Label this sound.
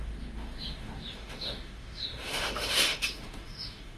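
paper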